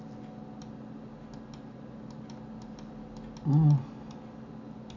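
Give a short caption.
Computer mouse buttons and keys clicking irregularly over a low steady hum.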